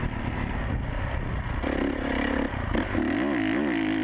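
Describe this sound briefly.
Dirt bike engine revving up and down repeatedly as it accelerates, shifts and backs off over a motocross track, with wind rushing over the handlebar-mounted microphone.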